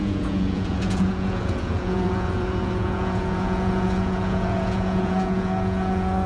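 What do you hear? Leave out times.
A Mk1 Ford Focus engine heard from inside the cabin, driven hard on track.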